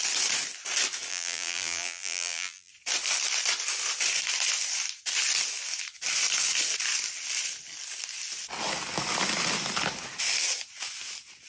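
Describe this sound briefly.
Dry floral foam blocks crushed and crumbled by hand, breaking into chunks and crumbs. It is a dense, continuous run of crunches and crackles with only brief lulls.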